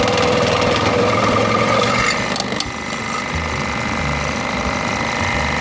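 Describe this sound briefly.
Ryobi 16-inch variable-speed scroll saw running, its reciprocating blade cutting through a wooden board with a steady mechanical hum and whine.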